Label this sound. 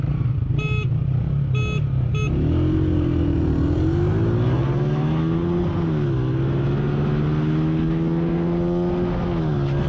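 motorcycle engine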